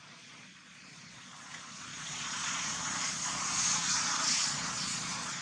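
A passing engine, growing steadily louder to a peak about three and a half to four and a half seconds in, then easing slightly.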